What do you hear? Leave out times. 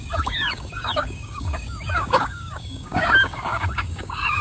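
A flock of turkeys and chickens crowded together feeding, calling and clucking constantly in short overlapping calls.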